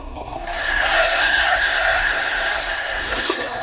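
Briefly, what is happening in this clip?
Small electric drive motors and hydraulic pump of a 1:12-scale full-metal RC tracked hydraulic dump truck running as it crawls and lowers its tipper bed.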